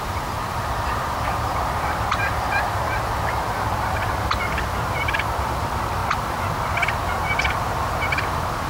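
Wild turkeys calling: three sharp single notes about two seconds apart, with softer short notes in quick little groups between them, over a steady low rumble.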